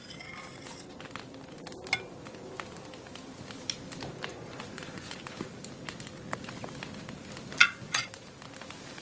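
Light clinks of a metal spoon against a china soup bowl and dishes in a quiet room, the loudest two close together about seven and a half seconds in.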